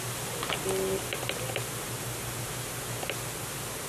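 About five faint, sharp clicks spread across a quiet room, with a brief low hum about a second in.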